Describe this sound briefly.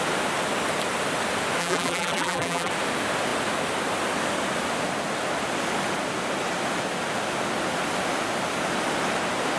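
River in flood, swollen with brown floodwater, rushing through rapids: a loud, steady rush of churning whitewater.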